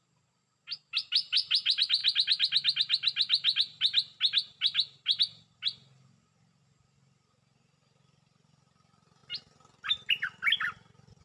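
Stripe-throated bulbul calling: a loud, fast run of repeated sharp chirps lasting about five seconds, then after a pause a short burst of a few notes.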